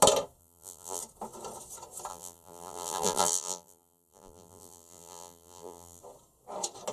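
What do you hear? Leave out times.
Plastic end cover of a Truma Combi heater being worked loose and pulled off by hand: irregular clicks, knocks and scraping of plastic on plastic, with a few sharper knocks.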